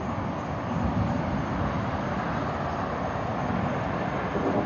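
Low, steady rumble of distant thunder, swelling slightly about half a second in.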